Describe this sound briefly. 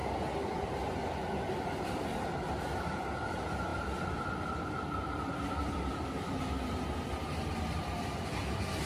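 Keio 9000-series electric commuter train pulling into an underground station platform and rolling past, with a steady rumble of wheels on rail echoing off the tunnel walls.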